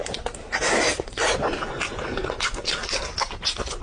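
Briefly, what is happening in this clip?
Close-miked mouth chewing braised beef tendon: rapid, irregular wet smacks and sticky clicks of lips and tongue.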